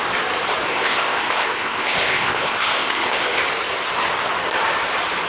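Ice hockey skates scraping across the rink ice during play, a steady hiss, with a couple of sharp clacks of sticks and puck.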